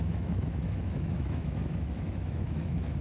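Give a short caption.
Boeing 747-8 airliner rolling out on the runway just after landing, heard from inside the cabin: a loud, steady low rumble of engines and wheels.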